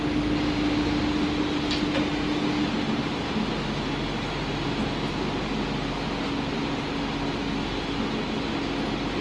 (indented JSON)
{
  "title": "Zuid, Rotterdam, Netherlands - Waterbus",
  "date": "2021-08-10 13:10:00",
  "description": "Recorded using Soundman binaural mics while traveling on the waterbus",
  "latitude": "51.91",
  "longitude": "4.51",
  "timezone": "Europe/Amsterdam"
}